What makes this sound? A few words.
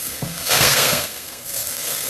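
straw sack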